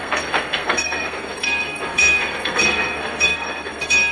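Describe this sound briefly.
Esslinger diesel railcar running along the track.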